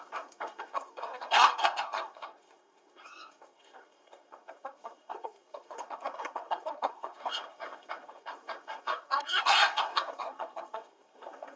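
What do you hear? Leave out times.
Chickens clucking in runs of quick clucks.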